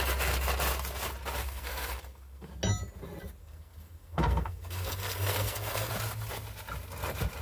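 Rustling and crinkling of polyester cushion wadding and steel wool being handled and pulled apart, with two sharp clicks about a second and a half apart near the middle.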